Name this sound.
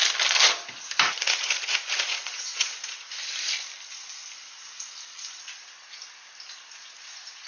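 plastic packet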